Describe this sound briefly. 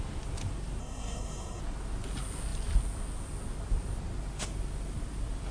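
A golf swing with a 7-iron.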